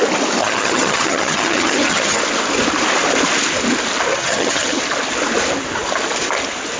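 People wading through a shallow, fast-flowing river, their legs splashing through the water over the steady rush of the current.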